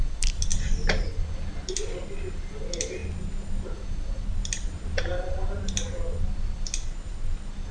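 Computer mouse button clicking: single sharp clicks, about six of them, spaced irregularly a second or so apart, over a steady low hum.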